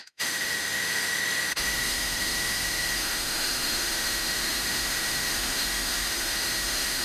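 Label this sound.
power tool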